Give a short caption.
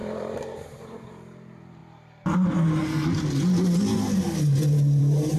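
Rally car engines at racing speed, in separate roadside clips. First a car is heard more faintly on approach.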